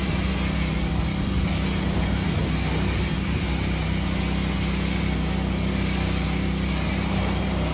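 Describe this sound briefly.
Pressure washer running steadily with a low hum.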